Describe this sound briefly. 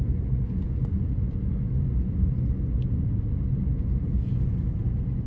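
Car cruising steadily in third gear, heard from inside the cabin: a steady low rumble of engine and road noise.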